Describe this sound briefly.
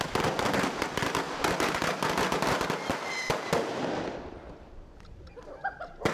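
A long string of small firecrackers going off on pavement.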